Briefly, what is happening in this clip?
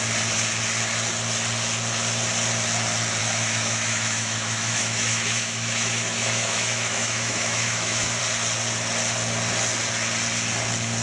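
Avro Lancaster bomber's four Rolls-Royce Merlin V12 engines running steadily on the ground, propellers turning.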